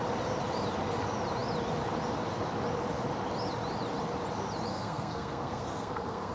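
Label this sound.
bird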